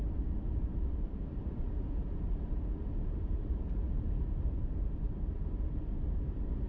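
Steady in-cab road noise of a vehicle driving on a highway: a low rumble of tyres and engine, with the air conditioner blowing.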